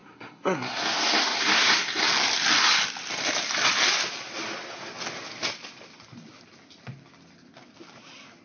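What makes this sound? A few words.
wrapper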